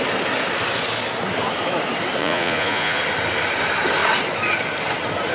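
Electric motor and gearbox of a radio-controlled scale crawler truck whining steadily as it creeps up concrete steps, with a brief louder scrape about two-thirds of the way through.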